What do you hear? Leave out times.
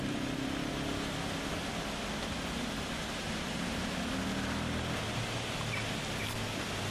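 Outdoor ambience: a steady low rumble like distant road traffic.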